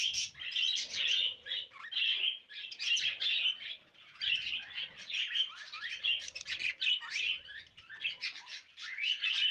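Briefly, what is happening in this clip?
Male budgerigars warbling and chattering nonstop: fast, rambling twitters, chirps and squawks. This is budgie courtship warbling while one bird mounts the other.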